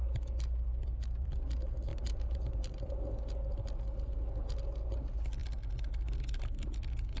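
Jeep TJ driving slowly over a rough dirt trail, heard from inside the cabin: a steady low engine and road drone with many small clicks and rattles from the bumpy track.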